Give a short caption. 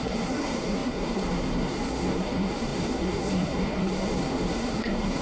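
Acrylic roller rubbed back and forth over wax paper on a sheet of polymer clay, burnishing it: a steady soft rubbing.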